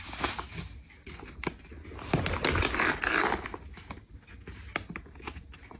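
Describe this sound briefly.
White foil stand-up pouch crinkling in the hands and being torn open across its top.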